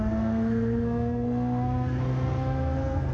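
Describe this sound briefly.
Race car engine accelerating hard.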